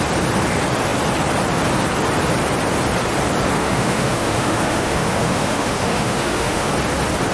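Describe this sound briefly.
Heavy rain falling steadily on a pine forest, a constant even hiss.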